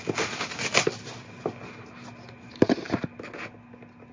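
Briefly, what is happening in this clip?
A cardboard gift box being slid out of its sleeve and opened by hand.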